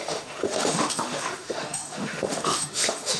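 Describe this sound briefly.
Spaniel whimpering and yipping in short, irregular bursts.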